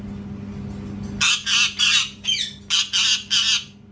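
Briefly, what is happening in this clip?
Indian ringneck parakeet screaming.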